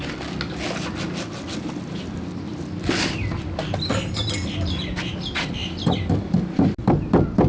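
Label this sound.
mortar and pestle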